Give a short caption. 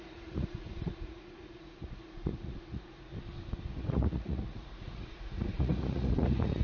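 Taxiing twin-engine jet airliners at low idle thrust: a steady engine hum with a faint high whine. Irregular gusts of wind buffet the microphone throughout and are the loudest sound.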